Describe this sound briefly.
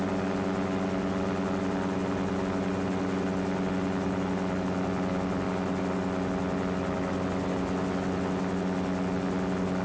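Gyrocopter engine and propeller running steadily in flight, heard from a camera on the landing-gear leg.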